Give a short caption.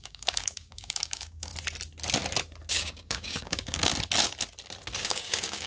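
Plastic Lego parts bags crinkling and being torn open, a dense run of crackles and clicks.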